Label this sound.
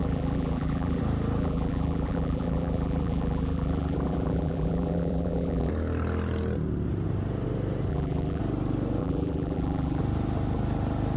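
lawn tractor engine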